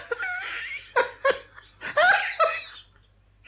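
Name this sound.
laughter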